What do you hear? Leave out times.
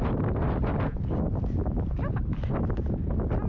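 Wind buffeting a GoPro's microphone: a steady low rumble broken by frequent irregular crackly gusts.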